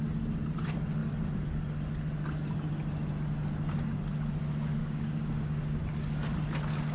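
Boat engine running at a steady idle: an even low drone with a constant hum, unchanging throughout.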